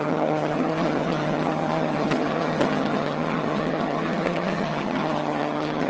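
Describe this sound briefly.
Open-wheel single-seater racing cars at speed, several engines heard at once, their pitch rising and dropping repeatedly as the cars accelerate and back off through the corners.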